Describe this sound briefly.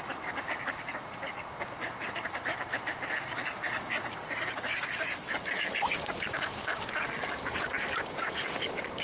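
A flock of mallard ducks quacking and chattering while being fed.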